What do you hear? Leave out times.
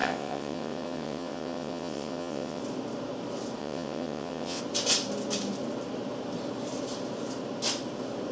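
Steel parts and hand tools clinking and knocking now and then as the drill column's fittings are handled, over a steady low hum.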